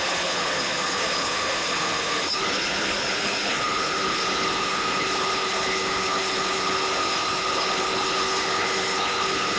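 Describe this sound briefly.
Loud, steady hiss-like noise with several steady whining tones, picked up onboard the electric RC glider during flight.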